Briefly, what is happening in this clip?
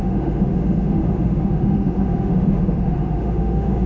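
Car engine and road noise heard from inside the cabin while driving at road speed, a steady drone with a low rumble.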